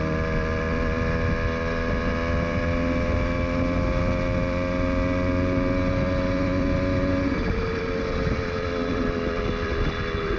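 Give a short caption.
Motorized bicycle's two-stroke engine, fed by a speed carburetor, running under load on a ride.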